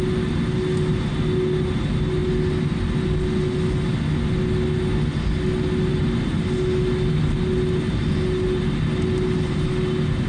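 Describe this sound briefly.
Airliner cabin noise while taxiing: the jet engines' steady low rumble heard from a window seat.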